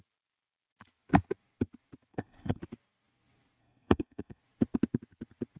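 Computer keyboard being typed on: two quick runs of key clicks, the first starting about half a second in and the second about three and a half seconds in.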